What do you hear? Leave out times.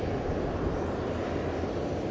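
Jet engines of an Airbus A320-214 at takeoff thrust during the takeoff roll and liftoff: a steady, loud rushing noise that holds at much the same level throughout.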